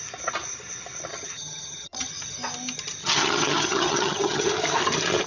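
Boiling water poured from a cooking pot into a plastic bucket of chocolate tapioca batter. The splashing pour starts a little past halfway and lasts about two seconds, after a few faint clinks.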